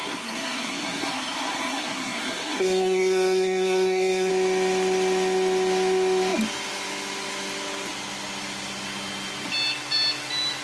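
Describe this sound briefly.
3D printer's stepper motors whining in steady tones that jump to a new pitch with each move of the print head, over a steady hiss.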